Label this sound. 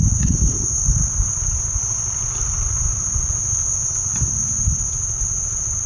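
insects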